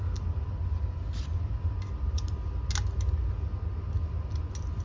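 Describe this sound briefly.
About half a dozen light metallic clicks and clinks, scattered and irregular, as a Ford alternator and hand tools are handled on a workbench, over a steady low hum.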